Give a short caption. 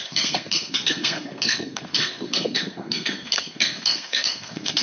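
Paper and card rustling and crackling in quick, irregular clicks as a lotus cracker is assembled by hand from rolled paper and card discs, with a few sharper snaps among them.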